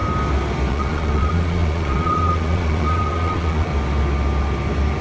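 Caterpillar wheel loader's diesel engine running steadily with a low rumble while the machine backs up with a full bucket. Its reversing alarm beeps four times, about once a second, then stops near the end.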